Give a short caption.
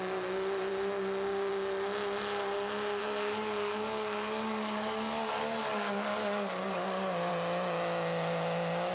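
Dodge Ram diesel pickup under full throttle pulling a sled.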